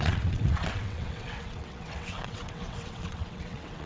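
Hoofbeats on soft arena dirt from a cutting horse working a cow. Loudest in the first second, then quieter.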